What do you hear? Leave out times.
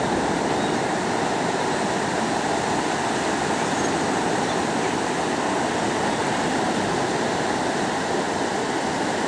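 Ocean surf breaking on a beach: a steady, unbroken wash of waves.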